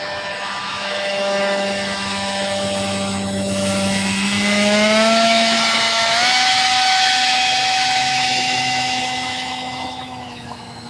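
Motor and propeller of a radio-controlled paramotor flying past: a steady hum that grows louder toward the middle, rises in pitch in two steps around the middle, then fades near the end.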